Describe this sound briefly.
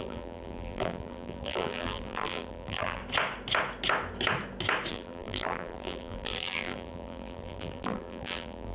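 Kitchen knife chopping cucumber on a wooden cutting board.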